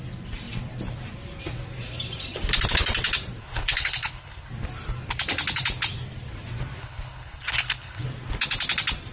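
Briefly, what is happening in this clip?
Young tiger shrike calling in full voice.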